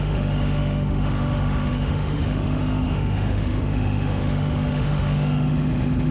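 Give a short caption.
Air-cooled Wisconsin gasoline engine of a New Holland L775 skid steer running steadily as the machine drives along.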